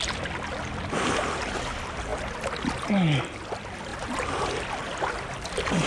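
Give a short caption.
River water sloshing and splashing close to the microphone as a swimmer moves through it.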